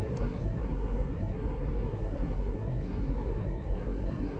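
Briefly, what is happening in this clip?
Steady low rumble of a car driving at road speed: tyre, road and engine noise.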